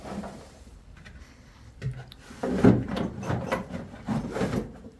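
Rustling and scraping as a cloth sack is pulled open and its contents handled, in a run of short bursts through the second half.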